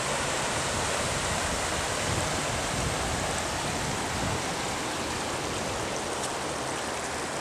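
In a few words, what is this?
floodwater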